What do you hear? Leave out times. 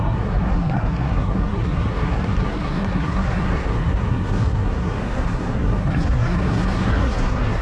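City street traffic: motor vehicle engines running close by over a steady rush of road noise.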